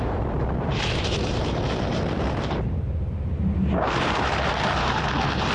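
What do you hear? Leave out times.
Wind rushing and buffeting over a helmet-mounted camera microphone during a parachute descent at altitude.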